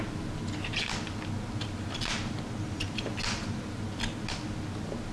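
Artichoke leaves snapping as they are pulled off by hand: a handful of short, sharp snaps at irregular intervals, with two close together near the end.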